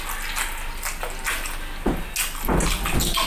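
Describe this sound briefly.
Wet chewing and mouth clicks of a person eating a mouthful of rice by hand, heard close up, with many small sharp clicks.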